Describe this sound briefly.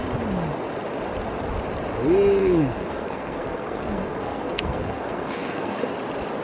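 Steady rush of river water flowing over stones.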